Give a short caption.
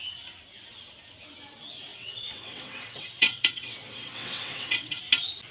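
Stainless steel plates of mango pulp being jiggled and pressed down on a mat-covered floor to settle the pulp flat.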